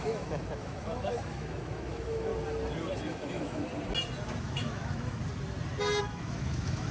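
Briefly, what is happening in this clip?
Busy street traffic, engines rumbling steadily, with short vehicle horn toots.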